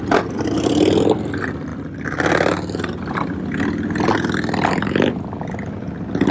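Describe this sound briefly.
Motor vehicle engines running and being revved, the pitch rising and falling.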